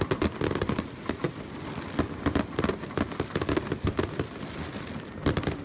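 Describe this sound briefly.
Fireworks going off in quick succession: a dense, unbroken stream of crackling pops and bangs, with a few sharper, louder bangs scattered through.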